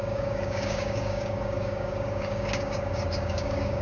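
Steady machine hum with a few light clicks about two-thirds of the way through.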